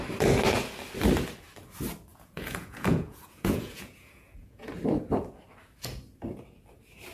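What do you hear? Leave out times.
A large sheet of heavy rough watercolour paper (300 g/m²) being handled on a wooden table: rustling and sliding of the stiff paper as it is lifted from its pad and laid flat, with knocks and thumps against the tabletop.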